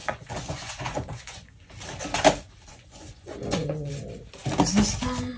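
Handling of paper swatch charts in plastic sheet protectors: scattered rustles and a few sharp taps, with a short low hummed murmur from a voice about four seconds in.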